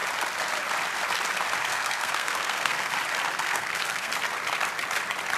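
Crowd applauding, steady and dense clapping.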